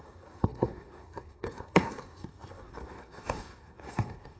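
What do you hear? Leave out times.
Hands opening a printed cardboard stationery package and handling the paper goods inside: soft rustling.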